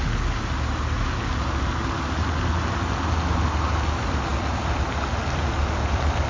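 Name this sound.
fountain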